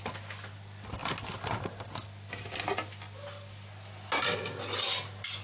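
A plastic bowl and the plate covering it knock and clatter on a kitchen counter as the lid is lifted off microwaved salmon. There are a few light knocks, then louder clatter in the last second and a half.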